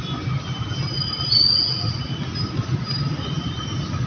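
Street traffic rumbling steadily, with several short high-pitched squeals over it, the loudest about one and a half seconds in.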